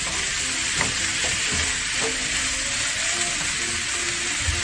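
Eggplant and mixed vegetables sizzling steadily in a frying pan while being stir-fried with a wooden spatula, with a single tap of the spatula against the pan about a second in.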